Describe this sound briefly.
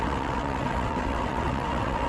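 Sapporo Subway Tozai Line rubber-tyred train running between stations, heard from inside the car: a steady rumble of running noise with a steady high hum over it.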